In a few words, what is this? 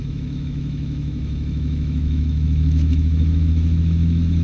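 aircraft engine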